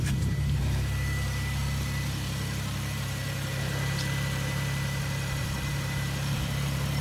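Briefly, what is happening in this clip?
Volkswagen up! GTI's 1.0-litre turbocharged three-cylinder engine idling steadily.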